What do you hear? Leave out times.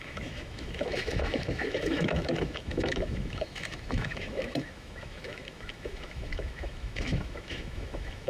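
Bass boat on the water.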